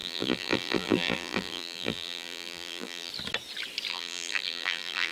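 Footsteps and scuffs on a concrete riverbank as a person walks and crouches at the water's edge, with one sharp slap about three and a half seconds in. Birds chirp in the background.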